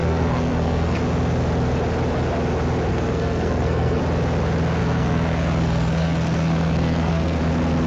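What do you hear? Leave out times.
Light aircraft's propeller engine running loud and steady, heard from inside the cockpit during the climb after takeoff.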